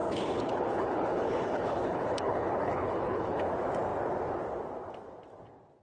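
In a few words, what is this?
applause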